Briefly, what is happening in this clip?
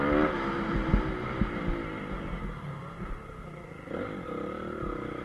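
Honda CRF250R's single-cylinder four-stroke engine revving up and falling back again and again as it is ridden around a motocross track, with occasional sharp knocks.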